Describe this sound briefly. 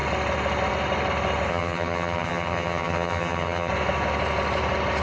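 Heavy military vehicle engine idling steadily.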